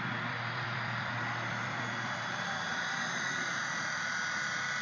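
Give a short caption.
Small electric RC helicopter (WLToys V911) in flight: a steady motor whine and rotor buzz made of several held tones, swelling and easing gently as it flies.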